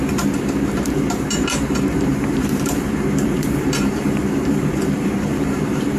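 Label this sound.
screwdriver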